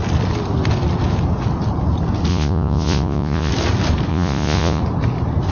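Grey plastic postal mailer being handled and torn open by hand, with short scattered crinkles and crackles of the plastic over a steady low rumble.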